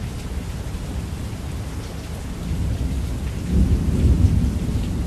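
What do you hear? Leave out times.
Thunderstorm ambience.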